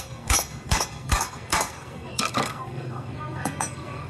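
Five sharp metal knocks, about two and a half a second, then a few lighter clinks: a metal tube driven down over a power-tool armature's shaft to seat a new ball bearing.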